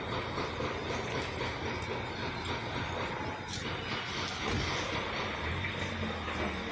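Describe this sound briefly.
Steady low rumble.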